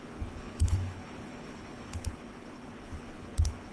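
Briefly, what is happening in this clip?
Computer mouse clicking: about four separate sharp clicks over a faint steady room hiss.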